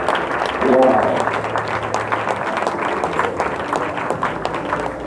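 Audience applauding: a dense run of handclaps that slowly thins out and quietens, with a voice calling out over it about half a second in.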